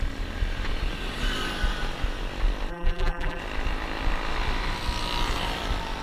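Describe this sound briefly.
Wind rumbling on an action camera's microphone on a moving bicycle, with road traffic passing.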